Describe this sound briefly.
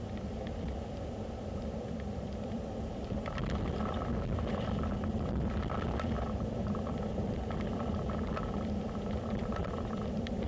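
Car on the move.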